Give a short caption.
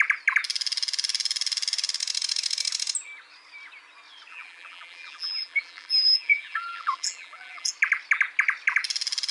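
Several birds chirping and singing.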